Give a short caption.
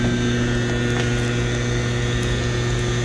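A steady, faint electrical hum, unchanging throughout, with no tool or metal sounds.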